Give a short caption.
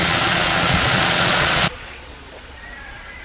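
Fire hose nozzle spraying a water jet.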